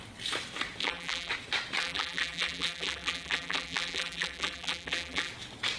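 Hand pepper mill being twisted over and over, its grinder giving short rasping clicks about four or five times a second.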